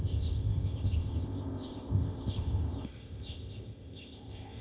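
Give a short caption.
Small birds chirping, many short calls one after another over a steady hiss.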